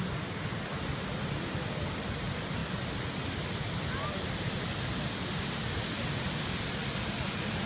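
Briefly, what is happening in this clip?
Steady rushing of water pouring down a wide stepped cascade fountain, an even roar of falling water that never changes.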